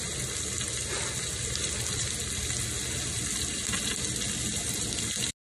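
Chopped garlic frying in melted butter in a saucepan: a steady sizzle with scattered small pops, the sharpest a little past halfway. It cuts in and cuts off abruptly.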